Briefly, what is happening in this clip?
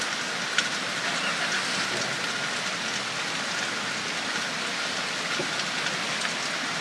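Steady rain falling, an even hiss with a couple of faint ticks early on.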